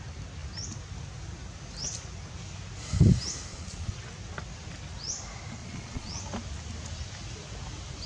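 Animal calls: short, high chirps about once a second, with two quick runs of notes falling steeply in pitch near the end. A single dull low thump about three seconds in is the loudest sound.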